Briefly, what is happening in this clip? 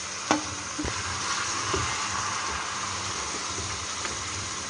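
Marinated chicken pieces sizzling in hot oil in a wok, with a steel spoon scraping and knocking against the bowl and pan as the chicken goes in and is stirred.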